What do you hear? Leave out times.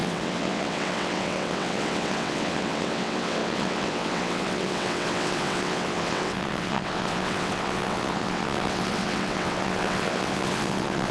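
Outboard engines on center-console boats running at high speed, a steady drone over the rush of the hull and spray through the water.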